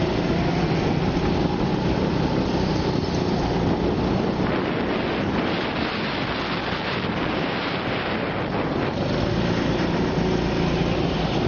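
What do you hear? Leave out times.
Go-kart engine running continuously under the driver during a race lap, its pitch rising and falling slowly as the kart accelerates and slows, over a steady rush of noise.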